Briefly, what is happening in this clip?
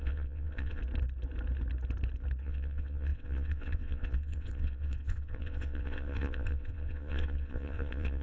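Mountain bike riding over a forest trail: a steady low rumble of wind and movement on the bike-mounted camera's microphone, with tyre noise and short rattling clicks from the bike.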